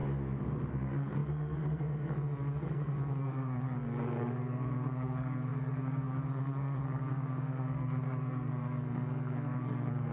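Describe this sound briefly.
Gaui 500X quadcopter's brushless motors and propellers in flight, heard close from its onboard camera.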